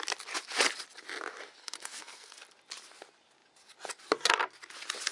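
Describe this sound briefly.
Small cardboard shipping box being cut and torn open by hand: rough scraping, ripping and crinkling of cardboard and paper in quick uneven runs.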